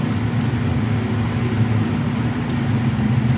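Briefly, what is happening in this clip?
Steady low hum of a running electric motor, with a few faint clicks.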